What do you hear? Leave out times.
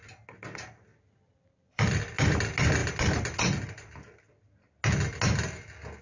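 Hammer blows on a tool held against a metal electricity meter base, knocking a hole through it. There are about nine sharp strikes, each ringing briefly.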